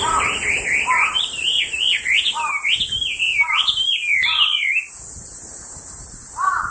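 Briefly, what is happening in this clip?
Chinese hwamei singing: loud, rapid runs of varied whistled notes that slide up and down, delivered in bouts with short pauses between them. A steady high-pitched buzz runs underneath.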